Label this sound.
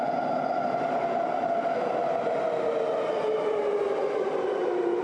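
metro train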